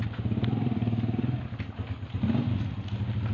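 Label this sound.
motorcycle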